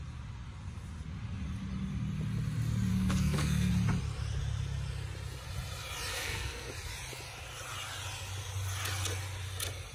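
Electric Tamiya TT01 radio-controlled touring cars racing past, their motor and gear whine rising and falling in pitch as they go by, loudest about five and a half seconds in. A low rumble runs underneath, strongest about three and a half seconds in, with a few sharp clicks near the end.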